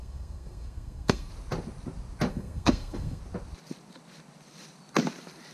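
Axe splitting firewood logs on a chopping block: about five sharp, loud chopping cracks a second or so apart, with lighter wooden knocks between them.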